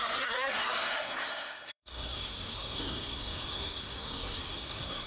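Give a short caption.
Crickets chirping steadily as night ambience, several high tones together.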